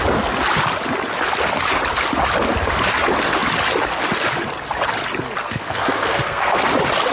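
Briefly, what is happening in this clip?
Splashing in shallow river water, with repeated irregular splashes and sloshing as someone wades through the shallows.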